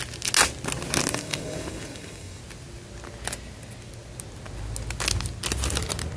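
Clear plastic wrap being torn open and peeled off a photo card pack: a sharp rip less than half a second in, a smaller one just after, then crinkling of the loose plastic toward the end.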